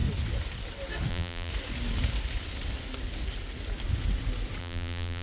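Outdoor ambience in a garden: a steady hiss with a low rumble underneath and faint, distant voices now and then.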